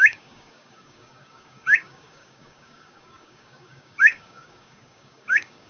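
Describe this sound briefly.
Recorded call of a mountain plover.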